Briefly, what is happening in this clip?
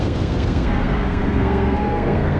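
Car engine and exhaust running loudly at steady revs, with the engine note stepping to a new pitch a few times.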